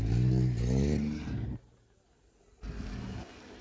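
Car engine revving hard, its pitch climbing, then cut off abruptly a little under two seconds in. After about a second of near quiet the engine is heard again briefly, then more faintly.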